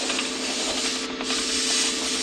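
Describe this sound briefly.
Hand screwdriver turning screws into a plastic mounting bracket, scraping and rubbing with small clicks, over a steady hum.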